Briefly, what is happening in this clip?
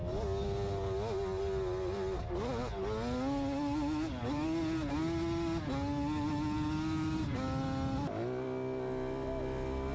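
Yamaha Banshee ATV's two-stroke twin engine revving hard under load. The pitch climbs and falls again and again with shifts and throttle.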